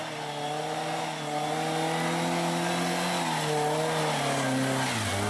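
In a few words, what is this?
SUV engine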